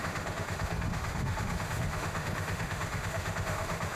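A fishing boat's engine idling steadily with a fast low chug, over the wash of waves against the rocks.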